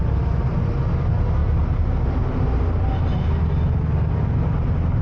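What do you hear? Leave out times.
Riding a motor scooter along a road: a steady low rumble of the scooter's engine and the ride, with road traffic around.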